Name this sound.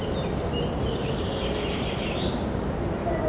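bird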